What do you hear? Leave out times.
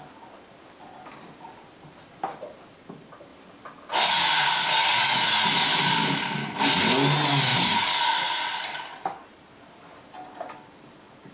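Flexible-shaft rotary tool running.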